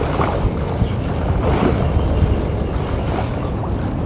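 Pool water splashing and lapping as a person swims, with a few soft swishes from the strokes and wind rumbling on the microphone.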